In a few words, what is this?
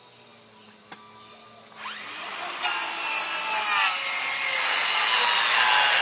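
circular saw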